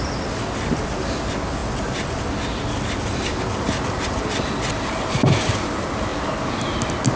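Light clicks and scrapes of a screwdriver and small metal parts as screws are refitted on a chainsaw carburettor, with a sharper click a little past halfway and another near the end.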